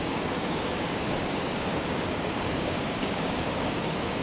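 Steady rushing of flowing stream water, an even unbroken hiss with a steady high-pitched hiss layered over it.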